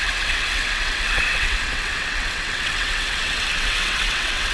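Shallow ocean surf washing and swishing around the detectorist, a steady hiss with no distinct strokes.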